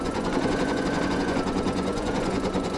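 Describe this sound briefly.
Computerized embroidery machine stitching free-standing lace.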